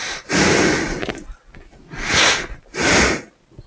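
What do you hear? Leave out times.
A man breathing through a face mask close to a headset microphone: several soft breaths, with a few faint clicks later on.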